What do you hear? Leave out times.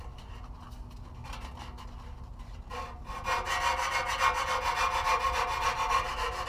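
Hand-filing the edge of a round light-mounting hole in a truck bumper.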